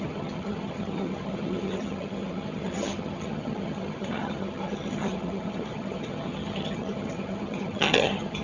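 Eating sounds: chewing and slurping spicy ramen noodles, with a fork clinking against steel plates. The sharpest clink comes about seven and a half seconds in.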